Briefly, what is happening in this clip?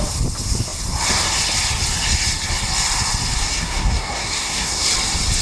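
Wind buffeting a microphone on a moving steam locomotive's tender over the low rumble of the running train.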